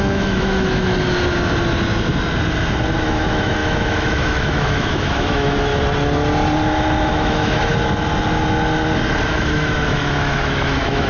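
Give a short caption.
Kawasaki ZX-10R inline-four running through an Austin Racing aftermarket exhaust, its revs rising and falling as it is ridden.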